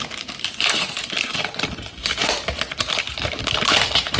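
Wrapper of a 2020-21 Upper Deck Series 1 hockey card pack crinkling and tearing as it is opened by hand, a dense run of small crackles.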